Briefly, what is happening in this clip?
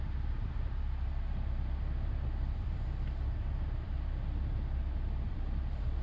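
Car's engine idling with the air conditioning running, heard from inside the cabin at the dashboard vent: a steady low rumble under the even rush of the blower fan's air.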